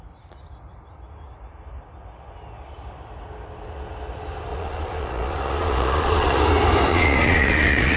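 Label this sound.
train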